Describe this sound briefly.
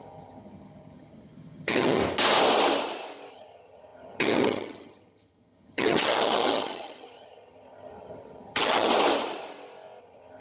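Slow, single-action shots from a Rock Island AL9.0 9mm revolver firing Armscor 115-grain rounds in an indoor range.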